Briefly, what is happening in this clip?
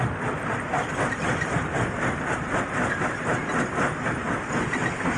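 Stone-crushing plant machinery running: broken rock rattling along a belt conveyor and a vibrating feeder, with the machines' mechanical running noise, a dense, continuous clatter.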